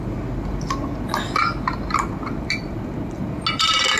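Tight metal twist-off lid of a glass honey jar being worked open by hand: a few small clicks and ticks. Near the end comes a louder burst of metallic clinking as the freed lid is set down on the counter.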